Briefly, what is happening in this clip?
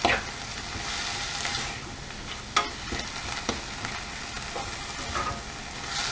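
Sliced mushrooms and onion sizzling as they sauté in a frying pan, stirred with a plastic spoon. The sizzle swells in waves as the food is turned, with scattered clicks of the spoon against the pan.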